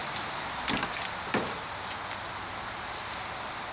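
Honda S2000 car door being opened: a quick cluster of clicks from the handle and latch about a second in, then one sharp latch clack just after.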